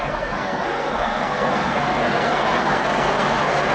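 Road traffic noise, an even rushing sound that swells gradually louder.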